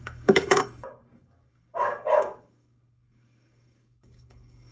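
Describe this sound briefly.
Plastic toothbrush packaging crackling.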